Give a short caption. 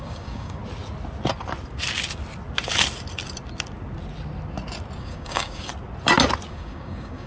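Gloved hands working loose potting mix around a geranium in a plastic pot: scattered short crunches and rustles of soil and light knocks, irregular.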